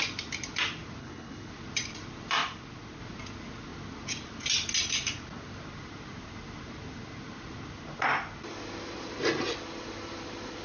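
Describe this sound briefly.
Kitchen dishes and utensils clinking and knocking: a plate, a bowl and a glass lid going into and onto a stainless steel steamer.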